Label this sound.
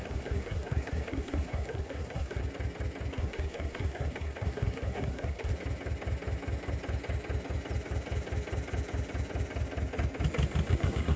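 tractor engine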